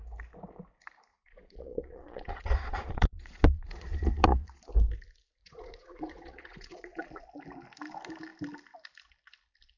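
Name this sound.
water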